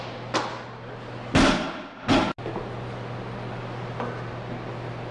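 A loaded barbell with bumper plates dropped from overhead onto a lifting platform, striking it with a few sharp impacts, the loudest about one and a half seconds in. After that only a steady low hum remains.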